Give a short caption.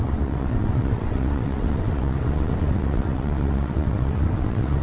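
Car driving on a highway.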